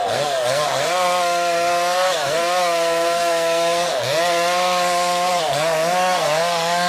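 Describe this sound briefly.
Two-stroke chainsaw ripping a log lengthwise.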